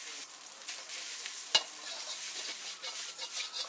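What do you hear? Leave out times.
Fried rice sizzling in a hot wok while a steel ladle scrapes and clanks against the pan again and again as the rice is stirred and tossed.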